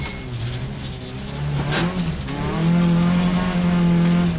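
Rally car engine heard from inside the cockpit: lower revs for the first couple of seconds, a sharp knock about two seconds in, then the revs climb and hold steady and high before dropping just before the end.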